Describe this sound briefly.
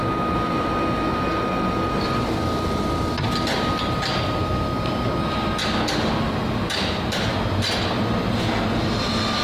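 Foundry machinery running steadily, with a thin high whine that comes and goes. Many sharp metallic clanks come from steel sand-mold flasks being knocked and moved.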